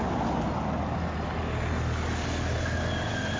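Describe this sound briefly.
Race convoy vehicles, cars and a motorcycle, driving past close by behind a cycle race.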